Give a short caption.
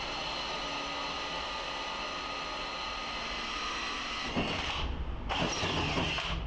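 Cordless drill boring a pilot hole through a metal plate.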